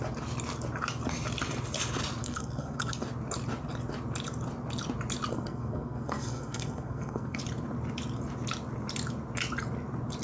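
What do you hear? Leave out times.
Close-up chewing and mouth sounds of someone eating a spicy cup-rice dish, with many small clicks and taps of wooden chopsticks against a paper cup. A steady low hum runs underneath.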